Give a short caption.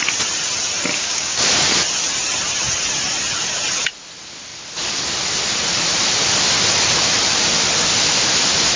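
Steady hiss of a handheld camera's microphone recording outdoors, with a few faint ticks of handling.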